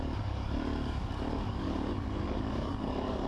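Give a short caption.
Motocross dirt bike engine revving hard under racing throttle, heard close up from on board. Its pitch rises and falls through the gears.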